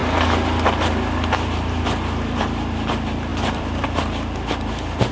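Footsteps on a snow-covered pavement, about two steps a second, over a steady low hum of road traffic.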